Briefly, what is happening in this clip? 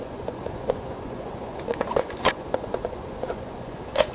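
Sierra Victorian Copy 52-inch ceiling fan with an Emerson K55 motor, running.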